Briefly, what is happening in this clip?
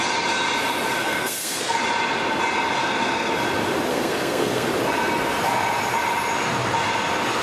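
Concrete roof tile production machinery running: a loud, steady mechanical din with a whine that comes and goes, broken by a few brief sudden dips.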